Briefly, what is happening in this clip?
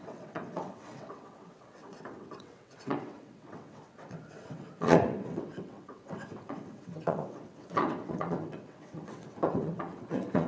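Hands fitting a plastic tailgate handle into a pickup's tailgate and hooking its latch rods into the rod clips.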